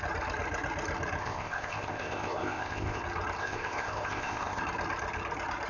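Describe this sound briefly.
Wooden boat's engine running steadily under way, with a fast, even low pulsing.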